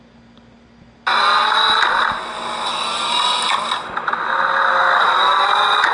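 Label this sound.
camera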